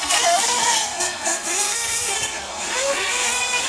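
Nitro glow engine of a Mugen MBX6T 1/8-scale off-road buggy revving, a high buzzing whine that rises and falls in pitch again and again as the car accelerates and slows around the track.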